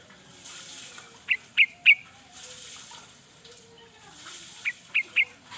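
Sooty-headed bulbul (kutilang) calling: a quick run of three short, clear notes about one and a half seconds in, and another run of three near the end.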